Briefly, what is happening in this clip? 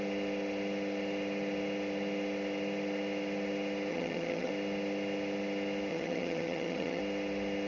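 Front-loading washing machine spinning its empty drum at a steady high speed: an even motor and drum hum with several steady tones, no rise or fall.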